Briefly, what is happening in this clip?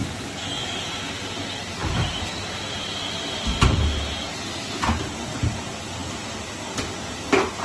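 Henry canister vacuum cleaner running with a steady rush of suction.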